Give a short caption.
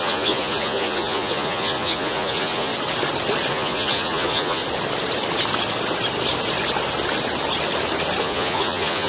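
Water trickling steadily over the stones of a small garden rock fountain.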